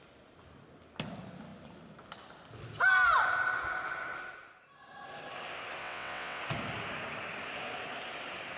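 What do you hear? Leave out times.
Table tennis ball clicking off rackets and table in short rallies.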